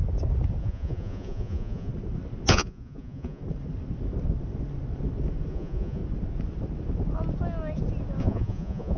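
Wind rushing over a camera microphone high on a parasail rig, a steady low rumble. One sharp click comes about two and a half seconds in, and a brief faint voice sounds about seven and a half seconds in.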